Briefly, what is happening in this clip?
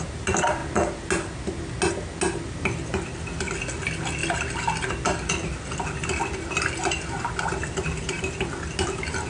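Metal spoon stirring lukewarm water in a glass bowl, clinking irregularly against the glass, to dissolve yeast, sugar and salt for a donut dough.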